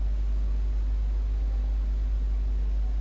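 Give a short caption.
A steady low hum with an even hiss over it: the recording's own background noise in a pause between spoken instructions.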